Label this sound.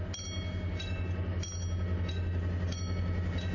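crossing bell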